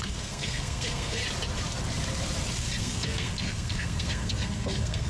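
Vegetables, egg and meat sizzling as they are stir-fried in a steel wok, with a metal spatula scraping and clinking against the wok many times. A steady low rumble runs underneath.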